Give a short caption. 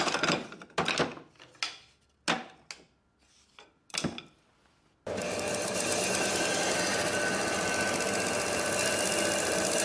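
Bandsaw cutting the corner off a hardwood case.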